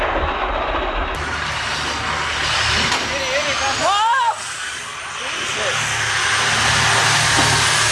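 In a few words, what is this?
truck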